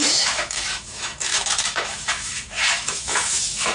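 Scissors cutting through black construction paper and white copy paper: several faint, short snips.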